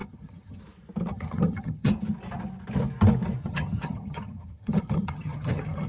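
Irregular clunks, knocks and scrapes as a plastic bucket with a metal sifting scoop inside is taken hold of and handled against an aluminium ladder, with rope and clothing rustle.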